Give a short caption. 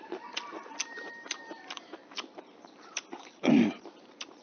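Close-up chewing and crunching of a hand-eaten meal of chicken, bamboo shoot and rice, with many small wet mouth clicks throughout.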